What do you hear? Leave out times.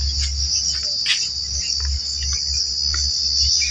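Steady, high-pitched chorus of insects chirring, with a few faint clicks and rustles.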